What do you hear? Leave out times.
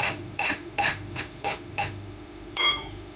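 Metal spoon stirring flour and sugar in a glass mixing bowl, scraping against the glass.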